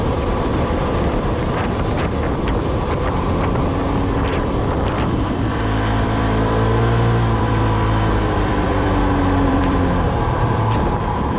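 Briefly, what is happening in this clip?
Off-road vehicle engine running while driving over sand dunes, with wind buffeting the microphone.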